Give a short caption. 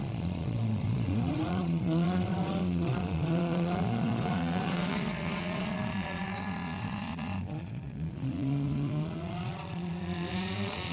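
Several stripped-down autocross cars racing together on a muddy dirt track, their engines overlapping and revving up and down repeatedly as they accelerate, lift and shift through the corners.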